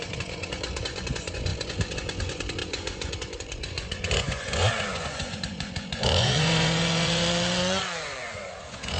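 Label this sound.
chainsaw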